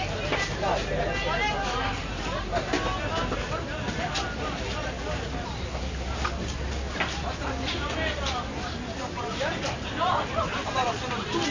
Aurora, Torino, Italy - Piazza della Repubblica market/mercato
19 March 2015, 09:02